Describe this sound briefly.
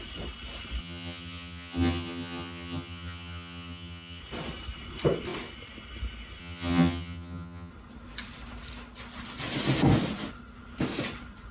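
Wood fire under a lidded pot crackling in a clay stove, with a few scattered sharp pops and knocks over a low background.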